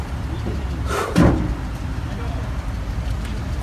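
Steady low outdoor rumble with one short, loud exclamation from a man about one and a half seconds in.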